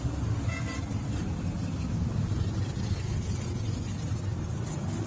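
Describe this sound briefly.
Motorcycles riding past in a large group, a steady rumble of engines.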